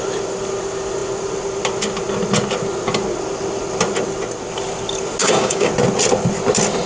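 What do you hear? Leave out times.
Scattered clicks and knocks from a tractor seat and its metal bracket being handled and fitted against the steel seat pan.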